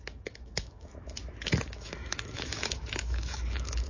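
Foil wrapper of a Pokémon TCG booster pack crinkling and tearing as it is worked open by hand. It is a stubborn pack, and it gives a run of irregular crackles that get busier about halfway through.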